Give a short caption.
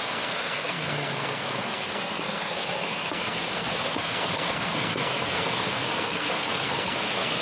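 Small rocky mountain stream splashing and trickling down a little cascade between boulders, a steady rush of water.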